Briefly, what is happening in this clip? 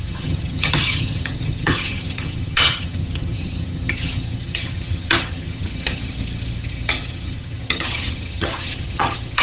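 Black spoon stirring and scraping thick semolina halwa in a stainless steel frying pan, with a soft sizzle and irregular sharp clicks and scrapes as the spoon knocks against the pan. Milk with saffron is being worked into the roasted semolina as it thickens.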